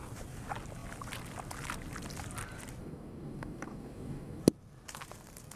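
Dry clay crumbled by hand: a run of small gritty crackles and clicks, with crumbs falling into muddy water later on. One sharp click about three-quarters of the way through.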